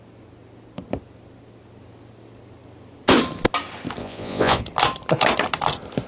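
Suppressed De Lisle carbine (SMLE Mk III bolt action, .45 ACP) firing a single shot about halfway through: one sharp crack with a short ring. About a third of a second later comes a smaller sharp knock, the subsonic bullet striking the target board. A run of metallic clicks and clacks follows as the bolt is worked.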